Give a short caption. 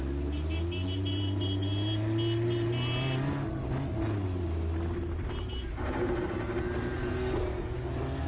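Daihatsu Mira's engine revving hard, heard from on board the car, its pitch climbing and dropping again and again as it accelerates and lifts off around the track.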